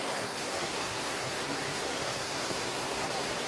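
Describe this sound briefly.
Shallow stream running steadily over rocks, an even rush of flowing water.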